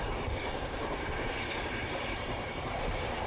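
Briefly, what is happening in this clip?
Narrow-gauge steam train running past, with steam exhaust, hissing and the wheels clicking over the rail joints.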